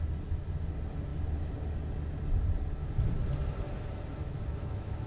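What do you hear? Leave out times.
Mercedes-Benz Citaro C2 LE city bus with its Voith automatic gearbox, engine running under way.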